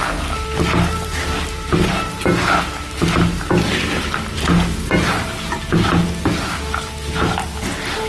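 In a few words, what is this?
stirring pan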